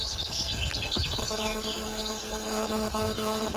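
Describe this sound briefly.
Small birds chirping and singing in repeated bursts over faint outdoor background noise.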